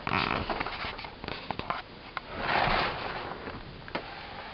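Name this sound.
room noise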